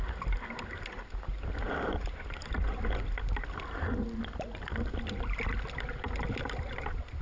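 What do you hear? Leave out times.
Muffled underwater water noise of a spearfishing dive, with scattered small knocks and clicks.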